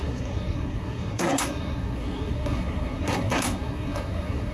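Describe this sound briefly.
A few short runs of a cordless drill on the trailer's side wall.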